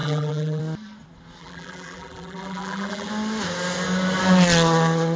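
Skoda Fabia R5 rally car's turbocharged four-cylinder engine running hard as the car climbs past, its pitch stepping down at gear changes. The engine sound drops away sharply about half a second in, then builds back up loud as the car comes on again.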